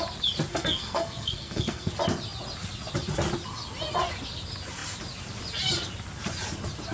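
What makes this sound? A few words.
animal chirps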